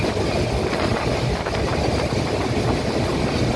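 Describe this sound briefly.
Steady low rumble of a moving passenger train, heard at the carriage window, with wind buffeting the microphone.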